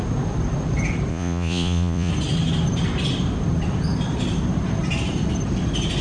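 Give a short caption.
Small birds chirping in short scattered bursts over a steady low rumble, with a thin steady high tone running underneath.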